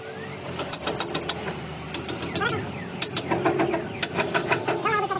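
Hammer tapping on the steel piston of a hydraulic jack cylinder: sharp metallic knocks, a few at first, then coming quicker, about four a second, in the second half.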